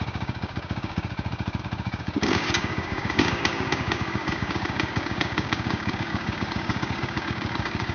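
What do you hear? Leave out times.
Several dirt bike engines are started one after another and run together.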